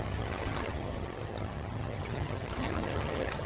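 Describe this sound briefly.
River water running and washing against a sandy bank.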